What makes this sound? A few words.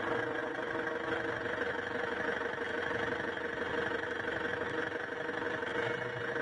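vehicle engine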